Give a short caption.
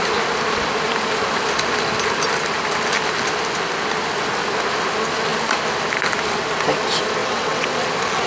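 Honeybees from an opened hive buzzing steadily in a continuous hum. A few short sharp clicks come from the wooden frames being handled.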